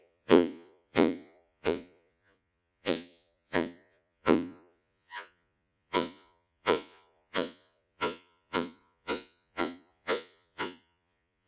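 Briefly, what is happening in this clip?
Repeated chopping.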